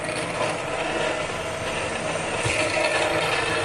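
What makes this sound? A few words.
drill press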